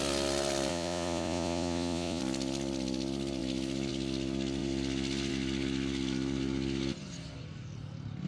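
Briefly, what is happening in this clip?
Side-by-side buggy's engine held at full throttle as it launches and climbs a sand dune, a loud steady drone with a slight waver in pitch.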